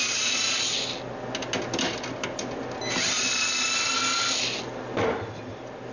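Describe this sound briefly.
Cordless electric screwdriver backing out screws from a stereo receiver's metal front panel.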